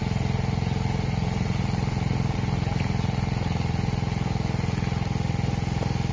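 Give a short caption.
A pump motor running with a steady, unbroken hum.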